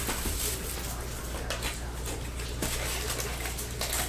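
Hands opening a cardboard trading-card hobby box: soft scrapes and rustles of the box flaps and foil-wrapped packs, over a steady low hum.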